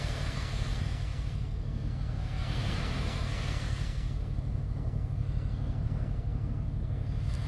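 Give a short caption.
Deep, steady rumble of a large ship passing close by.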